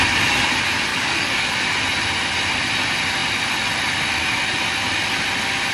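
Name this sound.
food chopper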